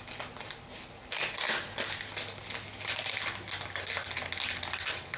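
Small clear plastic parts bag crinkling and rustling as it is handled and opened to take out a new reel bearing, with the loudest crinkles about a second in.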